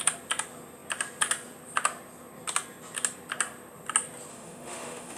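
Computer keyboard keys clicking as a terminal command is typed: around fifteen irregular keystrokes that die away about four seconds in.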